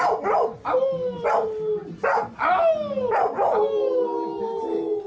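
Pit bulls barking and howling: short sharp barks between long howls that slowly fall in pitch, with two howls overlapping near the end.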